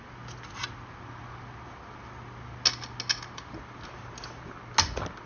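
A few sharp, small metallic clicks and clinks from ceiling fan blade hardware, screws and blade irons, being handled while a blade is fitted. The loudest come about three seconds in and near the end, over a low steady hum.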